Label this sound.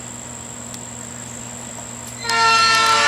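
train horn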